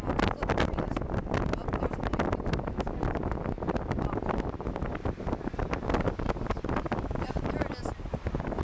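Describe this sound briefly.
Wind buffeting the microphone over the steady road noise of a moving car, a loud continuous rumble with a few brief dips.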